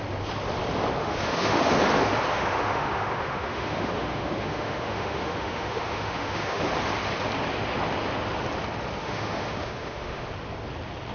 Kanding, Tamsui Dist., New Taipei City, Taiwan - at the seaside
at the seaside, Sound waves, Aircraft flying through
Zoom H2n MS+XY + H6 XY